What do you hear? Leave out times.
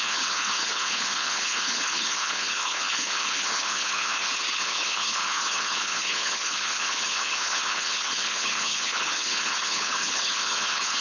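Hose-fed paint spray gun hissing steadily as it sprays, without a break.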